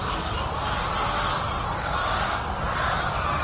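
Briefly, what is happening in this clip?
Steady chorus of insects trilling, with one continuous high-pitched tone over a constant background hum of the outdoors.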